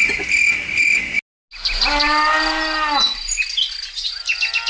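Cow mooing: one long, drawn-out moo about two seconds in, and another shorter call near the end, with insects and birds chirping around it. Before it, crickets chirp steadily, and the sound cuts out for a moment.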